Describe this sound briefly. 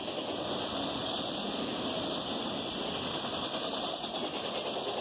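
Enclosed auto-rack freight cars rolling past close by: a steady, loud noise of steel wheels running on the rails, with fast clicking running through it.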